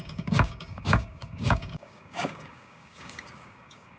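Knife chopping eggplant on a cutting board: five cuts about half a second apart, the last one lighter.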